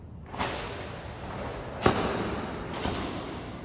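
Karate gi snapping with sharp strikes in a kata, three times about a second apart, the loudest about two seconds in, each trailing off in the echo of a large hall.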